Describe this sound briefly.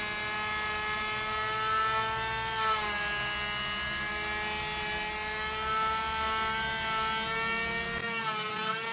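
Electric hand planer running as it is pushed along a wooden plank.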